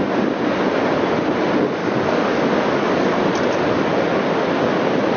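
Steady rush of ocean surf breaking on the beach, mixed with wind on the microphone.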